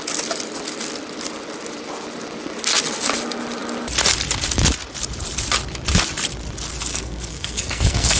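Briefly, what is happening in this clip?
Putty knife scraping as it spreads wood filler into a split wooden lid, with a plastic drop sheet crinkling under gloved hands and a few sharp clicks and knocks.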